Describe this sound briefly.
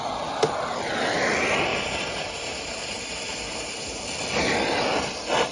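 Brazing torch flame hissing steadily on a copper refrigerant joint while a new service valve is brazed in.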